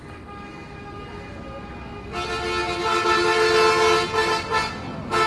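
A vehicle horn honking: one long blast starting about two seconds in, broken briefly near its end, then a second short toot near the end, with a fainter horn sounding before it.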